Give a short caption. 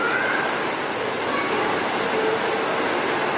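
Steady rushing background noise at an even level, with no distinct events.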